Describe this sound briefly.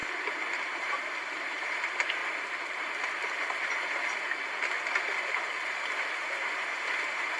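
Steady rain.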